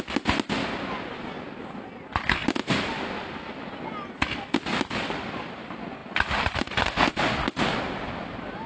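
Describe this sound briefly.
Fireworks display: a dense, continuous run of sharp bangs and crackling from aerial bursts and fountains.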